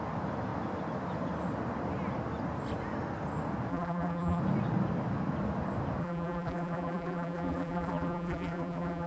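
Steady background rumble of distant traffic with a faint low hum, and faint high, thin bird chirps scattered through it.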